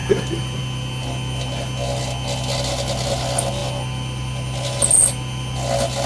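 Proxxon DB250 mini lathe running with a steady hum while a knife blade is held against the spinning float body, scraping it to shape; the scraping sets in about one and a half seconds in. There is one sharp knock about four and a half seconds in.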